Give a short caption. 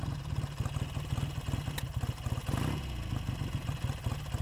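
BSA A10 Super Rocket's 650 cc parallel-twin engine running at idle, its revs rising and falling several times as the carburettor's pilot air screw is adjusted to cure running that the owner finds lumpy.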